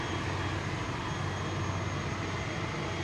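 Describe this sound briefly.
Czech Sport PS-28 Cruiser light aircraft's Rotax 912 four-cylinder engine running at idle with the propeller turning, a steady drone.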